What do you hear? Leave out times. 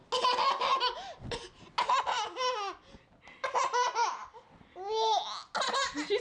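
A toddler laughing and squealing in repeated bursts of giggles, with an adult laughing along.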